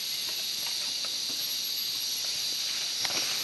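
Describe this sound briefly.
Steady, high-pitched hissing drone of a tropical rainforest insect chorus.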